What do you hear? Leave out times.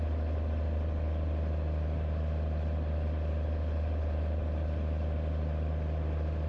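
Allis-Chalmers D17 diesel tractor's six-cylinder diesel engine running at a steady, unchanging speed with a deep, loud drone, pulling a disk across the field.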